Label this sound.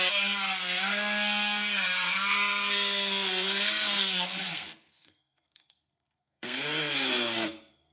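oscillating multi-tool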